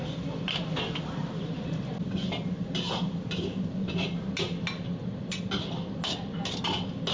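Metal ladle and slotted skimmer scraping and clanking against an iron wok while stir-frying and plating, in quick irregular strikes, with a steady low hum underneath.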